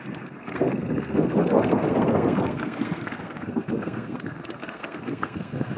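Mountain bike descending a dirt trail: tyres rolling over loose dirt and gravel with a steady stream of rattles and clicks from the bike over bumps, and wind buffeting the microphone. It gets louder about half a second in.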